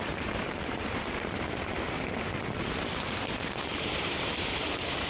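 Steady rain falling on a tarp overhead, an even hiss with scattered drops ticking through it.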